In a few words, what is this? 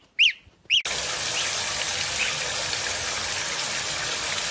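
gosling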